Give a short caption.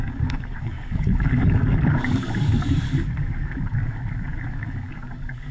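Muffled underwater water noise.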